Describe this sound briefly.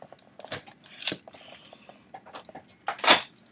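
Cardboard shipping box being opened by hand: a blade slitting the packing tape, tape tearing away, and cardboard flaps rustling and knocking.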